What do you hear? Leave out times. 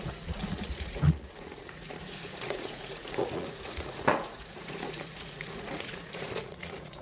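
Water running from an outdoor wall tap and splashing over hands into a plastic basin while they are washed.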